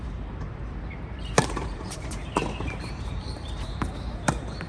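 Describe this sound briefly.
Tennis ball struck by racquets and bouncing on a hard court during a rally: a handful of sharp knocks.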